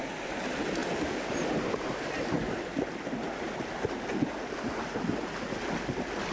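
Water splashing steadily as mountain bikes and riders wade through a shallow stream crossing, with wheels and feet churning the water in many small splashes.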